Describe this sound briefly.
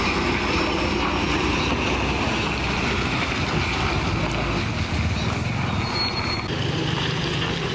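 Heavy diesel dump truck running as it moves slowly on a slick, muddy road. Its engine rumbles steadily.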